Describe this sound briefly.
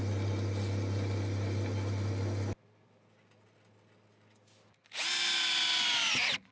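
Power drill boring a hole in the car's steel floor pan at the ISOFIX bracket mounting point.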